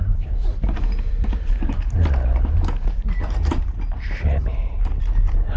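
A string of small clicks and knocks, like a key and latch being worked as a door is quietly unlocked, starting about half a second in, over a steady low hum.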